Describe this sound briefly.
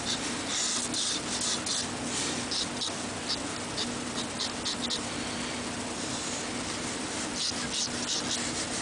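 Fountain pen nib (a circa-1955 Onoto De La Rue) scratching across paper in quick short strokes, in clusters with brief pauses between them. A faint steady low hum lies underneath.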